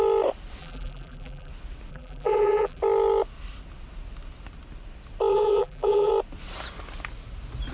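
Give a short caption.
Telephone ringback tone heard down the line.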